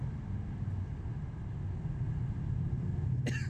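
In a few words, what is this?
dog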